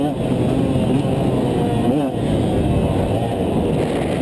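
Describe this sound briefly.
KTM 125 EXC two-stroke single-cylinder engine ridden hard, revving up and dropping back again and again as the rider accelerates, shifts and brakes around a tight track.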